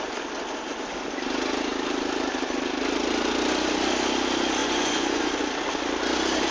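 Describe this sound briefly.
Linhai ATV's single-cylinder four-stroke engine running loud and steady, heard from on board while the quad is ridden.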